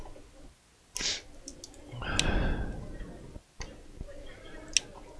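Light clicks and rustling of fingers handling the wires inside an opened soldering station's plastic case, with a louder rustle about two seconds in.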